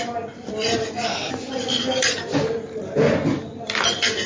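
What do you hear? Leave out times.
A spoon clinking and scraping against a stainless steel bowl while scooping thick herbal paste: a string of sharp, irregular clicks.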